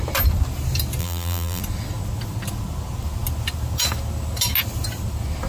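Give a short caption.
Metal sockets and hand tools clinking as a hand rummages through a socket-set tray: about a dozen separate sharp clinks at irregular intervals, over a low steady background rumble.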